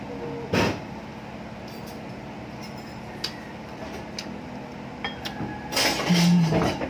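A person eating smoked fish with bare hands: scattered short clicks and smacks from fingers on the plate and mouth, one sharp click about half a second in, and a cluster of mouth smacks near the end. Under it runs the steady hum of an electric fan.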